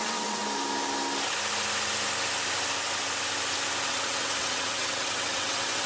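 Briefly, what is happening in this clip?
Can body welding machine starting and running.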